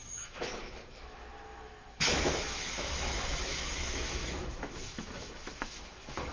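Compressed air from an 811 series electric train's pneumatic equipment, heard from inside the car. A knock comes about half a second in, then a sudden loud hiss of air about two and a half seconds in that settles into a steady hiss over a low rumble.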